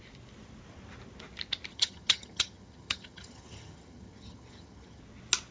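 Sharp clicks and taps from handling a DANIU automatic wire stripper: a quick run of about eight clicks around one and a half to two and a half seconds in, then one more click near the end.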